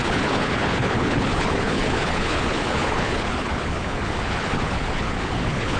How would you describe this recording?
wave sound road noise, Captation : ZOOM H6